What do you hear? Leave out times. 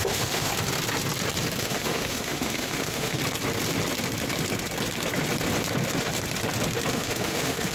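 Heavy storm rain hitting the car's roof and glass, heard from inside the car as a dense, steady spatter of drops.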